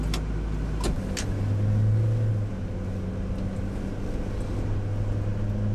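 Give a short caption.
Light truck driving: steady engine and road noise, the engine note shifting to a new pitch several times, with scattered light clicks.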